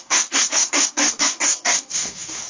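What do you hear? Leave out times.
Pneumatic staple gun shooting staples into the joints of wooden beehive frames held in an assembly jig.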